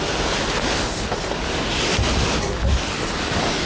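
Bagged sails being handled and shifted: a steady rushing noise with two dull thumps, about two seconds in and again just under a second later.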